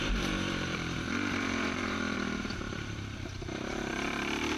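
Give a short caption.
Racing ATV engine revving up and down over and over as the quad is ridden hard through a course.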